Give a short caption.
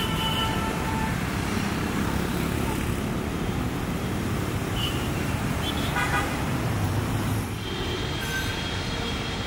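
Steady road-traffic noise with a few short vehicle-horn toots.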